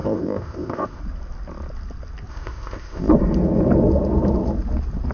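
Underwater noise picked up by an action camera's housing: a steady low rumble of moving water with scattered crackling clicks, growing louder about three seconds in.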